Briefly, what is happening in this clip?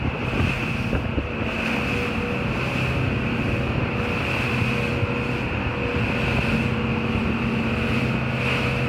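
Center-console boat running at speed on its outboard engines: a steady engine drone under rushing wind on the microphone and the hiss of spray and wake.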